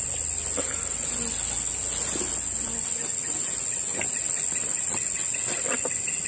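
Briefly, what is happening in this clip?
Insects chirring in a steady, high-pitched drone.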